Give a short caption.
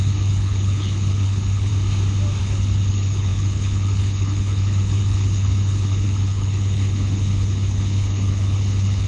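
Steady cabin drone of an ATR 72-600 turboprop in flight: a constant low hum from its six-bladed propellers and engines, a fainter hum an octave above, and rushing air. A few faint ticks over the top.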